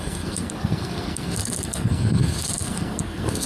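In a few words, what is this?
crow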